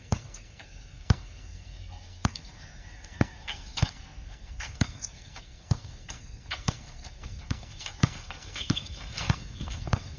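Basketball dribbled on an outdoor concrete court: a string of sharp, irregular bounces, mixed with sneaker footsteps as the players jostle.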